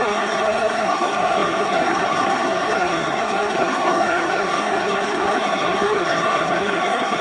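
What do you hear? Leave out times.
Small metal-cutting band saw running steadily.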